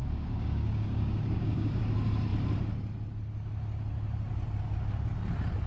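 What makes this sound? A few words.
engine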